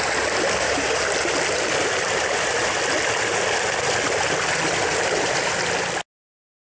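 River water flowing steadily, a constant rushing sound that stops abruptly near the end.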